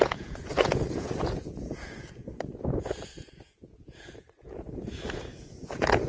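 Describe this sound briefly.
Footsteps in snow, a person walking steadily.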